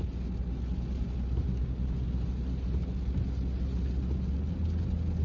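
Steady road noise inside a moving car on a wet highway: a low rumble of engine and tyres with an even hiss of rain and spray.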